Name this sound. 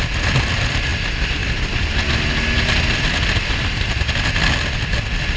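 motorcycle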